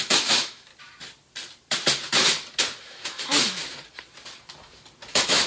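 Foil balloon crinkling and rustling in irregular sharp bursts as it is handled and freed from a fan.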